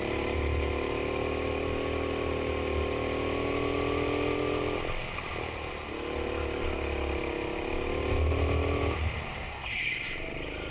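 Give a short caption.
Go-kart engine running hard under racing load, its pitch rising and falling as the kart accelerates down the straights and lifts off for the corners.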